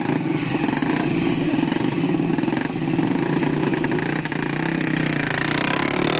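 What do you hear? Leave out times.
Vintage Aermacchi single-cylinder scrambler motorcycle engine running steadily at idle.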